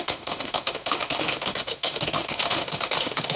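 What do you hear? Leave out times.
Fast, continuous typing on a cheap wired full-size computer keyboard: a dense stream of key clicks.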